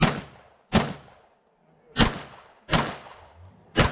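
Five 9mm pistol shots from a Glock 34, fired in pairs about three-quarters of a second apart, each with a short decaying echo. This is a match-speed string of fire on targets.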